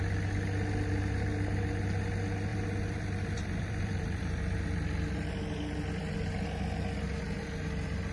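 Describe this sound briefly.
D60 bulldozer's diesel engine running steadily.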